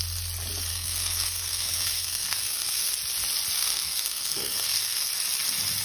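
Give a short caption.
Sliced potatoes, green beans and onions sizzling as they fry in oil in a pan, stirred now and then with a wooden spatula.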